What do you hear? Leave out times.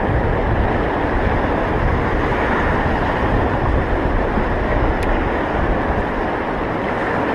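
Fast mountain river rushing over rocks through riffles and whitewater, a steady, even rush of water.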